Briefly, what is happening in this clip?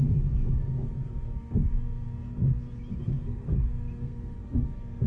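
Low rumble of wind and water noise on a kayak-mounted action camera.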